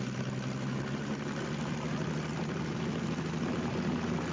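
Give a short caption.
Vintage propeller aircraft's piston engine running on the ground at a steady low speed.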